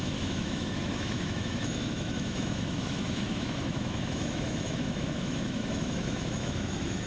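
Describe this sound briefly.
Mil Mi-17 helicopter running steadily on the landing zone: a continuous heavy rotor and engine noise with a thin, high turbine whine over it.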